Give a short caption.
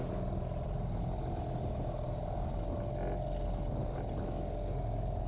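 Outboard motor on a small boat running steadily at an even pitch while trolling.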